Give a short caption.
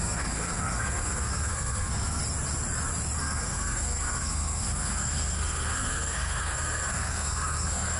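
Outdoor bird chorus of many short, overlapping calls over a steady high-pitched tone.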